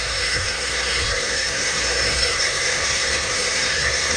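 Makita 18V cordless drill running at a steady speed, its bit drilling out a rivet on a plastic bumper's mounting bracket; a steady, high whine.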